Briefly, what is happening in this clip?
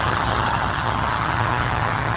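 Steady interstate highway traffic: tyre and road noise from passing cars and heavy trucks.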